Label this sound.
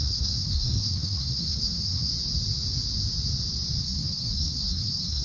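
cicada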